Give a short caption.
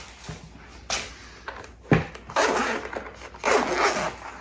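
Zipper of a DJI Osmo Mobile 3 hard-shell carrying case being unzipped in several short pulls.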